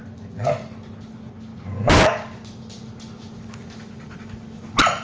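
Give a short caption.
A dog barking.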